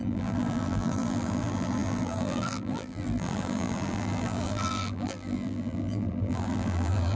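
A log-splitter forging press running, its engine droning steadily as the ram squeezes a red-hot Damascus billet flat; the low hum grows louder about four and a half seconds in.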